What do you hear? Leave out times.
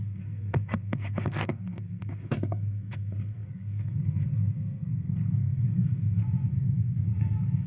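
Handling noise from a phone being moved and set down on a tile floor.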